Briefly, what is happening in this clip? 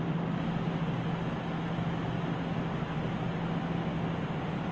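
KiHa 75 diesel railcar's engine idling steadily while the train stands still, heard from inside the passenger car as a constant low hum.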